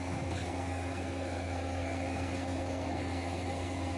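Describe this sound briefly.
Diesel engine of a Bobcat compact track loader running steadily at a constant speed close by.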